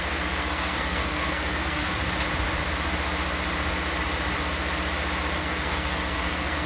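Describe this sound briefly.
Steady electrical hum and hiss on the control-room audio feed, with a few faint brief sounds scattered through.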